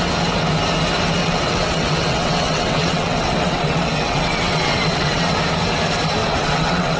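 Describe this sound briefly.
F-35B Lightning II's F135 jet engine running steadily: an even rush with a thin high whine over it that drifts slightly lower in pitch now and then.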